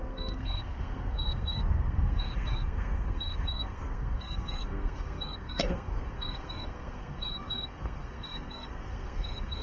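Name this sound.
drone controller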